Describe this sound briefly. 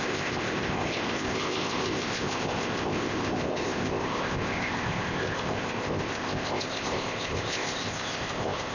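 Indian Railways passenger coaches rolling past close by as the express gathers speed, their wheels clattering over the rail joints in a repeated clickety-clack.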